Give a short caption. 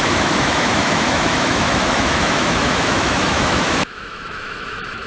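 Whitewater rapids rushing, heard through a string of cut-together clips.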